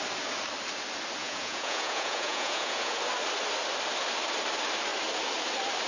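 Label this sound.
waterfall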